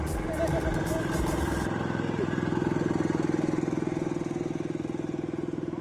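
A small engine idling: a steady low hum with a fast, even pulse that cuts off abruptly near the end.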